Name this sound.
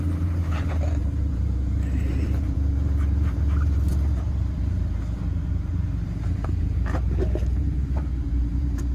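jeep engine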